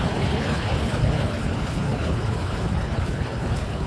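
Steady street-market ambience: a low rumble of city traffic under an even hiss of crowd and stall noise.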